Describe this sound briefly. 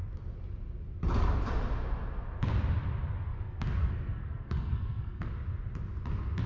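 Basketball bouncing on a court.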